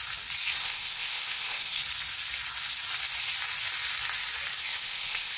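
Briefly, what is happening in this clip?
Steaks frying in a pan on a wood stove, a steady sizzle.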